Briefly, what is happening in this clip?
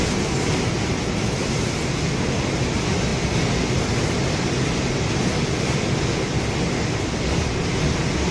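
Rusich articulated metro train heard from inside the car while running between stations: a steady rumble of wheels and running gear on the rails.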